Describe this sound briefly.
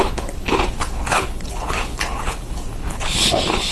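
Close-miked eating: a person biting and chewing crispy fried chicken, a continuous irregular run of crunches and crackles.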